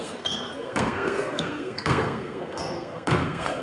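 Basketball bounced on a hardwood gym floor by a free-throw shooter readying his shot: three bounces about a second apart. Short high-pitched sneaker squeaks come between them, with voices echoing around the gym.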